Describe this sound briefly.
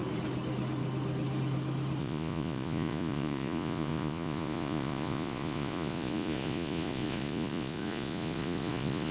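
Historic streetcar running along the track, heard from inside the wooden passenger car: steady wheel-and-rail rumble and rattle.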